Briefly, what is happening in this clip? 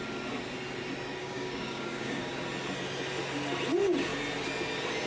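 FDM 3D printer running: a steady whirr of stepper motors and cooling fans with a faint hiss.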